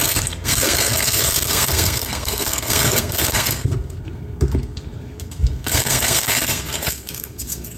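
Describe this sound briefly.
Small clicks, clinks and taps with stretches of rustling and crinkling, like food, dishes and packaging being handled.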